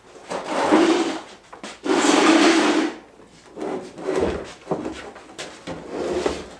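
Scraping and rubbing while a large vehicle body panel is handled: two loud scrapes of about a second each near the start, then lighter scrapes and small knocks.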